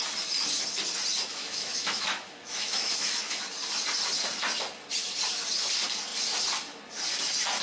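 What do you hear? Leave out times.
Small humanoid robots' servo motors running and their metal frames clattering and tapping as they grapple and step about on the ring mat.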